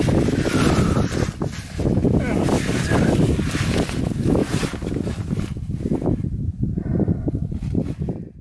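Loud wind noise on the microphone mixed with scraping and rustling of a person crawling through a tight rock crawlway; it cuts off suddenly near the end.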